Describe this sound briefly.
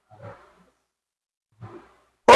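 Mostly quiet with a few faint knocks.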